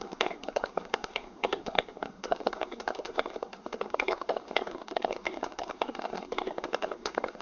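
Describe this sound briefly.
Continuous fast typing on a Norbatouch rπ Topre-style keyboard with stock Novatouch domes, lubed 205g0 sliders and SA Magica keycaps.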